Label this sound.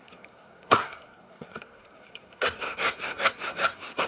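hand saw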